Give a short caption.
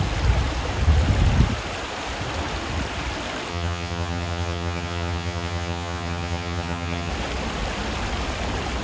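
Shallow stream running steadily over pebbles and around rocks.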